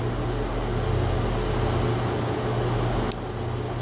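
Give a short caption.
Interior of a moving passenger rail car: a steady low hum over the rumble of the car riding on the rails, with a few faint clicks.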